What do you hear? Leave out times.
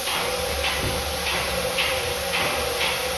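Paint spraying from a hose-fed spray gun.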